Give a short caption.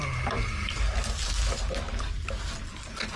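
Knife work on an armadillo carcass: irregular scrapes, clicks and soft wet sounds as the blade cuts the hard banded shell away from the meat and the carcass is handled on the table. A low steady rumble lies underneath.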